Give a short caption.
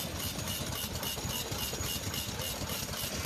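Antique stationary gas engine with heavy flywheels running at a steady, even beat, belt-driving a small blower fan.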